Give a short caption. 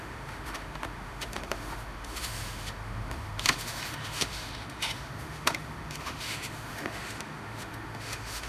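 Paper pages of a bound drawing book being turned by hand, one after another: soft rustles and crisp snaps of paper at irregular intervals, over a faint low hum.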